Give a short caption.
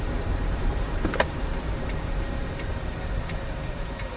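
Road and engine noise inside a car cabin, fading as the car slows.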